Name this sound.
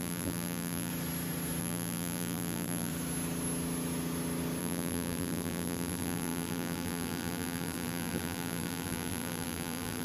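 boat engine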